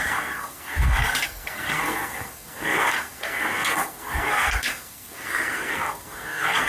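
Sheet-metal fender panel being rolled back and forth through an English wheel, a rolling hiss on each pass, about one pass a second, with a low thump about half a second in. These are light smoothing passes with no bumps heard: the small wheeling marks are mostly worked out.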